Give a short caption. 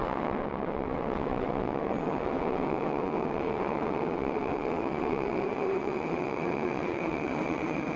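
Moscow Metro train pulling into the station: loud, steady rumble of wheels on rail.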